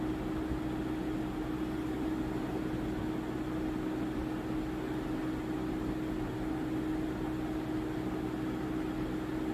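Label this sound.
machine hum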